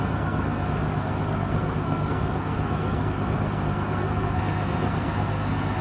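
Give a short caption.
Mobile crane's engine idling steadily, a constant low hum.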